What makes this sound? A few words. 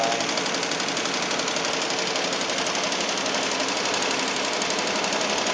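embroidery machine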